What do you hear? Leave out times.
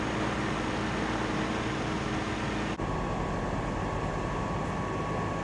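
Fire engine running with its pump engaged.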